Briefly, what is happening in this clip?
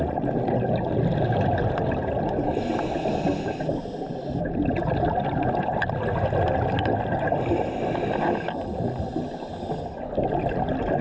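Scuba regulator breathing heard underwater.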